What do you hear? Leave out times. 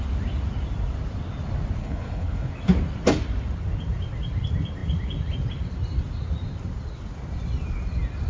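Low, uneven rumble of a Chevrolet Trailblazer's exhaust at idle, heard at the tailpipe.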